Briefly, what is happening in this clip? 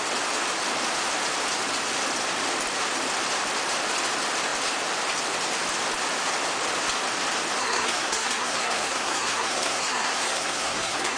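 Loud, steady rushing noise, even and unbroken throughout, with no tones or distinct events in it.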